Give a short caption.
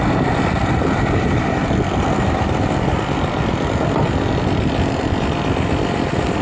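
Excavator's diesel engine running steadily and faintly.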